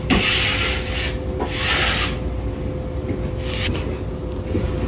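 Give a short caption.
Snow crunching and scraping in irregular short bursts as a puppy eats and paws at it.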